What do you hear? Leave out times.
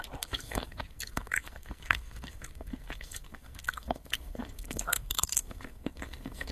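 Close-miked eating of Nanaco pudding with chewy coconut jelly pieces: chewing and mouth sounds made of many small, irregular sharp clicks, with a plastic spoon scooping from the plastic cup.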